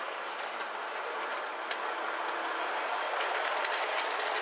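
Ride-on miniature railway train, a small yellow diesel-outline locomotive hauling a riding car, running past close by: steel wheels rolling on the rails with a few sharp clicks, growing louder as it approaches.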